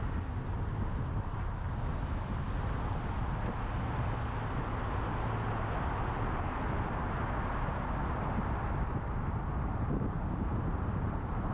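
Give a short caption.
A car driving along: a steady low rumble of engine and tyres on the road with a hiss over it.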